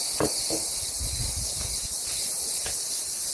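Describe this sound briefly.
Light handling sounds as equipment is set down on dry ground.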